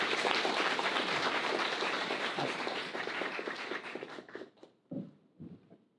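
Audience applause, many hands clapping, dying away about four and a half seconds in.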